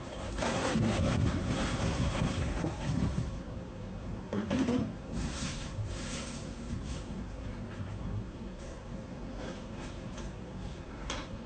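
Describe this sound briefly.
Pick-and-place gantry robot's linear axes sliding in two runs.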